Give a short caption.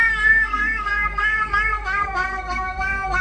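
A domestic cat's single long, drawn-out meow.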